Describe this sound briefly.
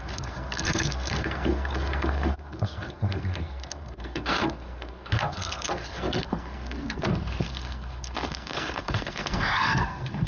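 Car keys jangling and clicking in the driver's door lock of an Opel Astra G, with handling noises.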